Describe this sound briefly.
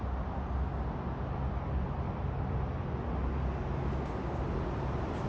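A steady low rumble with a constant hum underneath, unchanging throughout.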